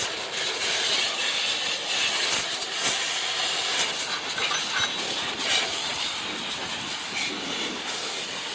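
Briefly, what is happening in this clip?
High-pressure water jet from an HTP pump washer's spray lance, hissing and splattering against a motorcycle's wheel, exhaust and engine.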